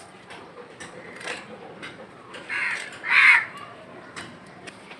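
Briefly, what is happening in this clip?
A large knife blade cutting and chopping walking catfish on a concrete floor.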